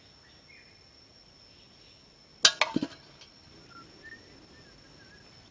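A steady high-pitched insect drone, broken about halfway through by a quick cluster of sharp clicks and knocks. A few faint bird chirps follow near the end.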